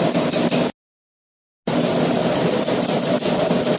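Handheld flour sifter working over a glass bowl as flour is sifted through it: quick, regular clicking, about five clicks a second. It breaks off into silence for about a second, then resumes as softer, uneven ticking and light scratching.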